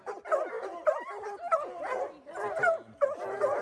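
A pack of hunting hounds barking and baying together, many voices overlapping without a break. This is the chorus of hounds that have treed a mountain lion.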